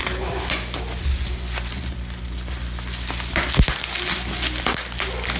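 Plastic bubble wrap being cut with scissors and torn open by hand: crinkling with scattered sharp snaps, the loudest cluster just before four seconds in.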